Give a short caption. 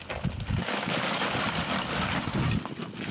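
Split wooden kindling clattering and knocking as it is shaken out of a woven plastic sack onto the ground.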